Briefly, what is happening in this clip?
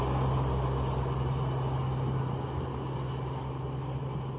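Yuva Express, an electric-hauled train of ICF coaches, running through the station at speed.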